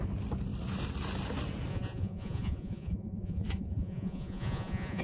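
Paper bag and plastic wrapping rustling and crinkling as takeaway food is unpacked on a table, with a few sharp clicks and taps, two close together near the end.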